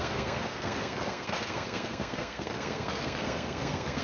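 A string of firecrackers going off in a rapid, continuous crackle of sharp bangs, loud throughout.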